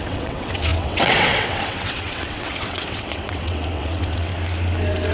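Clear plastic wrapping crinkling and crackling as a packaged double wall socket is handled and turned over, with one sharp, loudest crackle about a second in. A steady low hum runs underneath.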